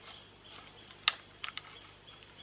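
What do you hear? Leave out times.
A long bamboo pole poking up through leafy tree branches to knock down fruit: scattered rustling of leaves and twigs and a few sharp knocks.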